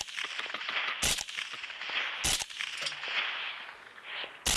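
Four rifle shots, sharp cracks: three about a second and a quarter apart, then a fourth after a longer pause near the end.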